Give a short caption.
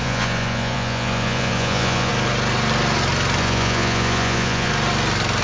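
Remote-controlled weed mower's small petrol engine running steadily under load as the cutter chops through dense tall weeds.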